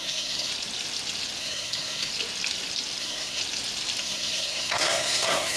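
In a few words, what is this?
frying pan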